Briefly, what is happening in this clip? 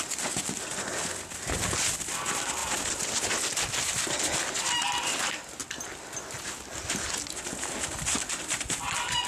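Domestic geese honking in short calls a few times, over constant crunching footsteps in snow.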